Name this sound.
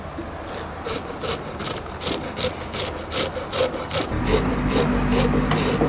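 fish scaler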